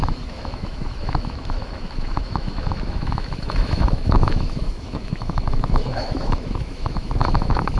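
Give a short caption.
Mountain bike riding over a gravel forest track: tyres crunching and the bike rattling over stones, with wind rumbling on the camera microphone.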